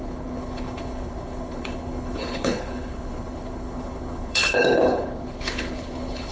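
Metal ice cream scoop and stainless steel mixing bowl clinking. There is a light click about two and a half seconds in, then a louder clank with a brief ring about four and a half seconds in as the steel bowl is set down on the counter, and a few softer taps after.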